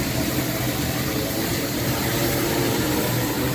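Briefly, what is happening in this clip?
Multirotor drone's propellers and motors humming steadily in hover, the pitch wavering slightly as the motors correct against gusts, with wind rushing over the microphone.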